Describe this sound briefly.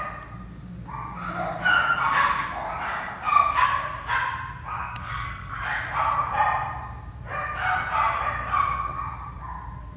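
English bulldog snoring in deep sleep.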